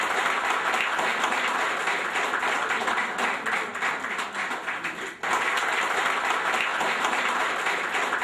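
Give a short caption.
An audience clapping steadily.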